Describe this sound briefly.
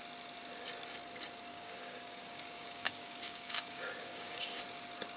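Hooked hobby-knife blade scraping the edge of a styrene plastic model fuselage in short, faint strokes.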